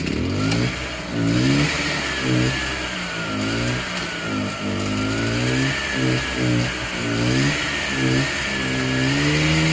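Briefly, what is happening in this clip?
Small single-engine home-built motorbike running and being ridden, its pitch rising and falling again and again as the throttle is opened and closed.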